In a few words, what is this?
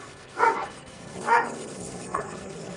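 dog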